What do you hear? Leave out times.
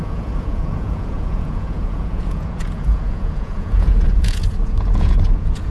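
Steady low road and engine rumble inside the cabin of a 2007 Ford Taurus on the move.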